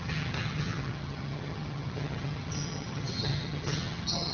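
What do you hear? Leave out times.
A basketball bouncing on a hardwood gym floor.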